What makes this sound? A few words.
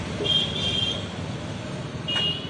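traffic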